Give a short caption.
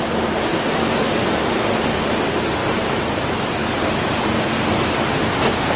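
Steady, even rushing hiss with no voices, with a few faint ticks late on.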